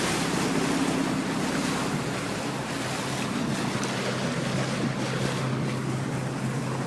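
1987 Reinell 170 runabout running steadily under way, its engine a low hum beneath the rush of wake water and wind buffeting the microphone.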